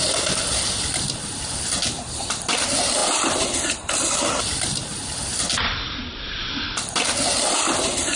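Skateboard wheels rolling on concrete, with several sharp clacks of the board hitting the ground; the sound cuts off suddenly near the end.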